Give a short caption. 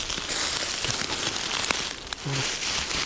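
Footsteps crunching through dry fallen leaves and twigs, a continuous crackling rustle underfoot.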